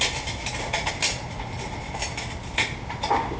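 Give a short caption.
Brass sousaphone bell being fitted onto the instrument's bell receiver: scattered light metallic clinks and scrapes of brass against brass, with a few sharper knocks.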